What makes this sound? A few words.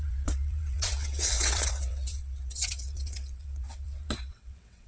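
rustling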